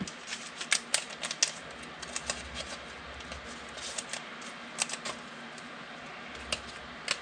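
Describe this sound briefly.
Trading cards being handled and sorted by hand: scattered light clicks and taps of card stock, irregular.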